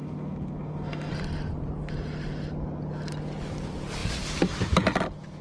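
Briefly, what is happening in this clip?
A boat motor humming steadily under a rushing hiss.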